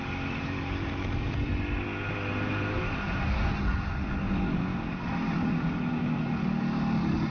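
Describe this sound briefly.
1976 Suzuki GT185's two-stroke parallel-twin engine running under way.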